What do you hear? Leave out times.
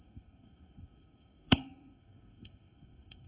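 A steady, high-pitched insect chorus drones faintly throughout, over a low rumble.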